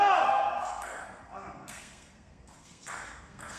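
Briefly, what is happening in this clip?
Table tennis rally: the ball clicking off the paddles and the table in quick succession.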